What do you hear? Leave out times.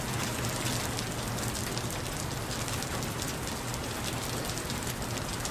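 Steady rain falling on wet concrete, drops pattering and splashing into thin standing water.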